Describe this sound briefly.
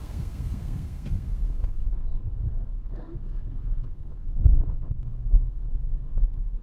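Outdoor ambience with repeated short high bird chirps and scattered soft clicks over a faint hiss.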